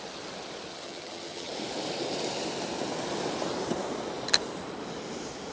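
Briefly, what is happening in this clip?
Sea waves washing onto a shingle beach.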